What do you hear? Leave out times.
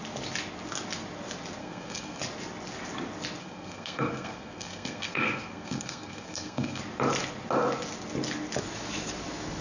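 Wooden spoon mashing boiled potatoes in a glass bowl: soft squishing with scattered light knocks of the spoon against the glass.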